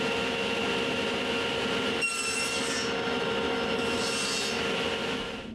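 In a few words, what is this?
table saw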